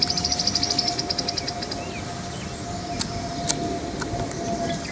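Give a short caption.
Small songbirds singing.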